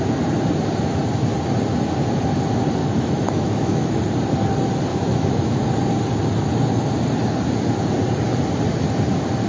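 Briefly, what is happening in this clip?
Air-conditioning units running.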